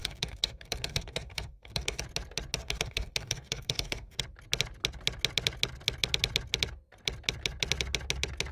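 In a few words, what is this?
typewriter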